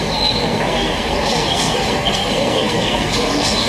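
Small songbirds calling outdoors: a run of short, clear whistled notes and quick chirps, several in a row, over a steady low background hum.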